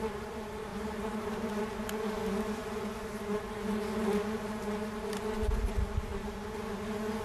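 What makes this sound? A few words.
wasp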